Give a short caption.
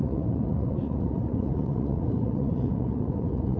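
Steady in-flight cabin noise inside a Boeing 737-900ER during descent: a low, even rush of airflow over the fuselage with the drone of its CFM56 turbofan engines, holding at one level throughout.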